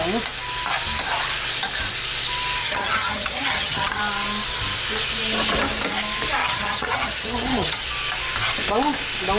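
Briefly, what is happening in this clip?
Mushrooms sizzling in a caramelizing soy and sugar sauce in a nonstick frying pan over a high gas flame, stirred with a metal spoon that scrapes along the pan.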